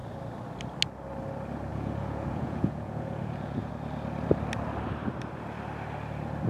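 Cessna 172 Skyhawk's piston engine and propeller running at low power as the plane taxis, a steady low drone that grows a little louder about one and a half seconds in. A few brief sharp clicks sound over it.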